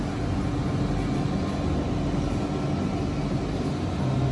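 Steady low mechanical hum, like a ventilation or climate fan, with a few held low tones; one more low tone joins near the end.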